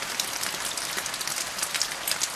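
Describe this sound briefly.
Steady rain falling, an even hiss dotted with the ticks of individual drops.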